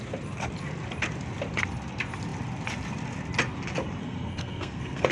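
Bicycle rattling on a paved path: irregular light clicks and knocks, several a second, over a steady low rumble.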